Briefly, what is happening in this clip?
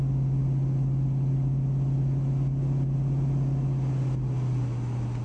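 A car cruising at a steady highway speed, heard from inside the cabin: a steady, loud, low engine drone with road and tyre noise.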